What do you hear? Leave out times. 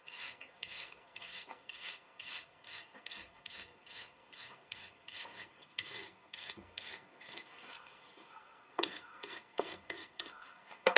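A small hand brush scrubbing a tarnished metal plate from an old sewing machine.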